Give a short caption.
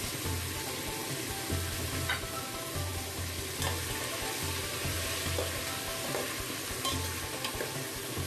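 Onions, garlic and ginger sizzling as they sauté in an aluminium pot, stirred with a metal spoon that scrapes and clicks against the pot again and again.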